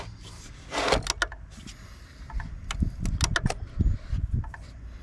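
Handling of a car battery's positive terminal clamp and its plastic terminal cover: scattered metal and plastic clicks, a couple of short scrapes early on, and a cluster of clicks and light knocks about two and a half to three and a half seconds in.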